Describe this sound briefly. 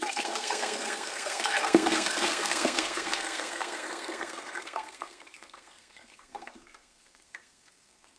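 Sweet pickle syrup pouring from a tipped glass jar through a colander into a stainless steel pot.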